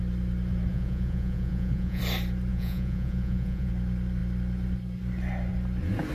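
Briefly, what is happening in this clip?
2010 BMW 3 Series engine idling steadily, just started.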